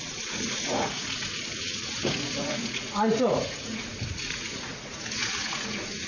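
Water spraying from a garden hose onto an elephant's hide: a steady hiss of spray.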